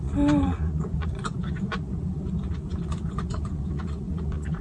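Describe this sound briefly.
A person chewing a slice of pepperoni and jalapeño pizza close to the microphone: a steady run of small wet mouth clicks and smacks over a low hum.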